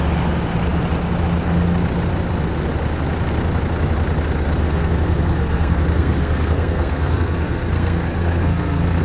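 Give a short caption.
1989 Ford F150's 4.9-litre inline-six engine running steadily.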